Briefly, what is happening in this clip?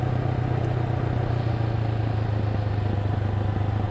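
Honda Rebel 500's parallel-twin engine running steadily under way, heard from the rider's seat.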